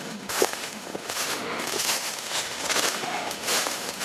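Footsteps crunching through dry leaf litter, an irregular series of rustling crunches.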